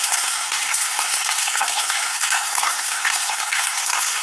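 An egg frying in oil in a cast-iron frying pan: a steady sizzle with frequent small crackling pops.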